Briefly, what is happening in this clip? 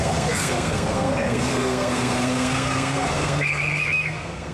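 A rally car's engine running hard and changing pitch as the car passes and pulls away.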